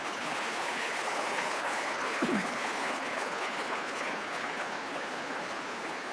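A large congregation applauding steadily: a dense, even wash of many hands with no single claps standing out.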